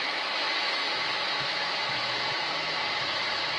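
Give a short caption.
A steady, even hiss at a constant level, like air rushing.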